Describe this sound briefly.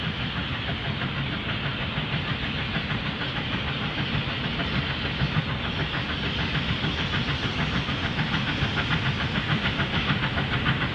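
Train of wooden passenger carriages rolling past close by, wheels clicking over the rail joints.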